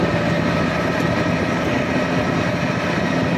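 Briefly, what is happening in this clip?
Steady running noise of a three-wheeled auto-rickshaw cruising on an open road, heard from inside: road and wind noise with a steady hum and whine from the drive.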